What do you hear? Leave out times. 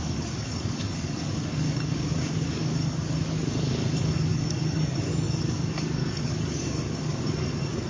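Steady low mechanical hum, like a vehicle engine running, over constant outdoor background noise.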